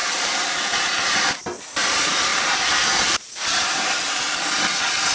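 Plasma cutter cutting through sheet steel with a steady hiss of air and arc. The arc stops briefly about one and a half seconds in and again about a second and a half later, then restarts.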